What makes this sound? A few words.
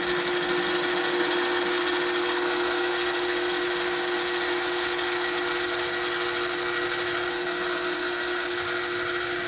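drill press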